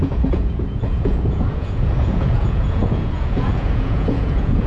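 Diesel-hauled passenger train running, heard from on board: a steady low rumble with irregular clicks and clatter from the wheels on the rails.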